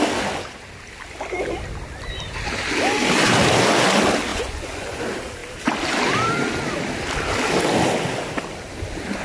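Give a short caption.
Small sea waves washing in and out over a pebbly shoreline in shallow water, rising and falling in swells.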